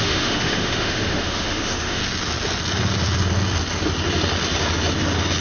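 Oxy-fuel gas torch flame running steadily, a continuous rushing hiss with a low hum underneath, as it heats a thin aluminium tube for welding with filler rod.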